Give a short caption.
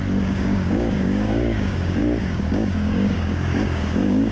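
Dirt bike engine heard from on the bike, revving up and down again and again as the rider works the throttle along a rough trail.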